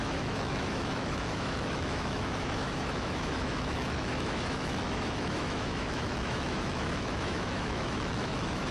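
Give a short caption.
Indy car running at speed, heard through a car-mounted microphone as a loud, steady mix of engine and wind rush with a faint steady engine note underneath.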